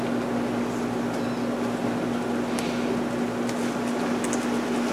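A few faint, sparse clicks from a laptop's keys over a steady hum in the room.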